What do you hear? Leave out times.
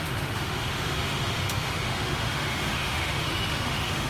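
Road traffic at a level crossing: cars and motorbikes driving over the tracks, a steady low rumble of engines and tyres.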